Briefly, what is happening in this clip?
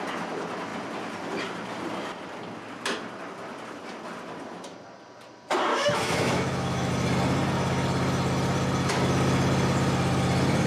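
An overhead garage door rumbling open.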